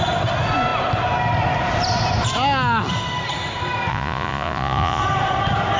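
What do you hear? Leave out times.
Basketball game sounds echoing in a large gym: a ball dribbling on the hardwood court, sneakers squeaking in short high chirps, and players and spectators calling out indistinctly.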